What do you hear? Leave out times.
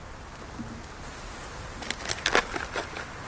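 An MRE pouch of roasted corn kernels being torn open and handled.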